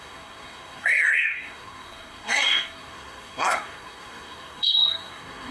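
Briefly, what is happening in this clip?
Timneh African grey parrot chattering in about seven short separate calls.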